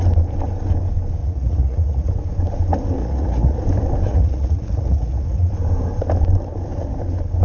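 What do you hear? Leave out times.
Ride noise of a mountain bike on the move: wind buffeting the camera microphone and a steady low rumble from the tyres and bike over the trail, with a few short clicks and rattles.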